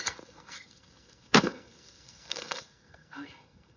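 Brief rustling and handling noises as the phone is carried past shrub leaves, a few short scuffs with quiet gaps between them.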